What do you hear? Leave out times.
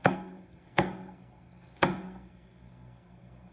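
A chef's knife chopping a carrot on a wooden cutting board: single sharp knocks of the blade striking the board, irregularly spaced.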